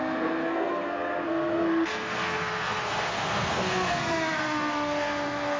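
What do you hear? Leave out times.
A turbocharged VW Golf VR6 (six-cylinder) and a Honda Fireblade 900 four-cylinder sport bike racing at full throttle.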